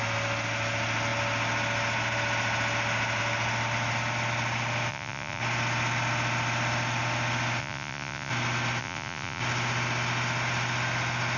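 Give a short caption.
Caterpillar 3208 V8 diesel of a 1987 Ford F800 digger derrick truck running steadily at idle, driving the boom hydraulics as the boom is lowered and raised.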